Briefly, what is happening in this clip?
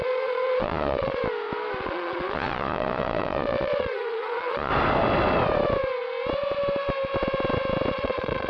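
The brushless motors and propellers of a GE 220 FPV mini quadcopter, recorded by the camera on the quad itself. The whine rises and falls in pitch as the throttle is punched and cut, with repeated sudden gaps.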